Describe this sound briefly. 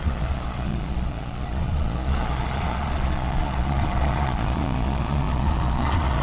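Engines of three-wheeled motorcycles running at low speed just ahead, mixed with wind and road noise.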